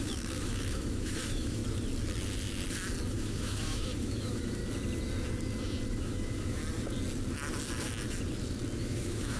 Green Ln, Malton, UK - bee swarm ...
bee swarm ... xlr SASS on floor to Zoom F6 ... this according to a local bee keeper was a swarm ... the bees were smeared on the outside of the hive ... he said the queen would be in the middle of the mass ... they had swarmed as the hive might have been too small for the colony ..? the combs were full ..? the old queen had died ..? the new queen had killed her siblings ... would then having a mating flight before being led to a new site ... the first three minutes have the swarm buzzing in waves ... before general bee swarm buzzing ... some sounds are specific to the queens ... called quacking and tooting ... one sound is to quiet the swarm so the other queen can be located and stung to death ...